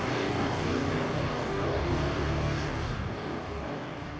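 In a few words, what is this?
vehicle engine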